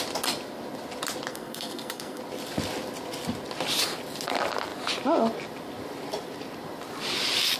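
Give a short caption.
Raisins shaken out of a canister into a disposable aluminium foil pan of crumbled bread, with the canister and pan handled.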